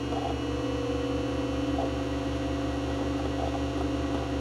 Ln., Sec., Zhongyang N. Rd., Beitou Dist - Open the host computer
Sound computer's hard drive, Zoom H6